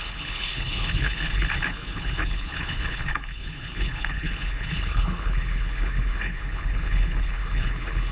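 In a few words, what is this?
aircraft engine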